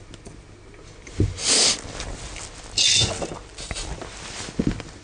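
Handling sounds on a wooden workbench as a cable is clamped into the crocodile clip of a helping-hands stand: a knock, then two short scraping rustles about a second apart, the second the loudest, and a small click near the end.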